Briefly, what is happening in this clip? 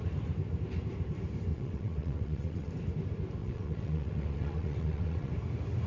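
An R160 subway car in motion, heard from inside the car.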